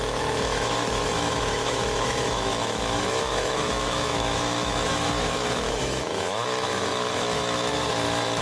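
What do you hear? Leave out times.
Vermogen 5220 two-stroke petrol chainsaw running at high revs as its chain cuts through a log.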